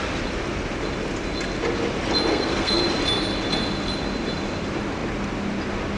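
High-reach demolition excavator working its jaws at the top of a concrete tower, a steady rumble of engine and machinery with a brief high squeal about two to three seconds in.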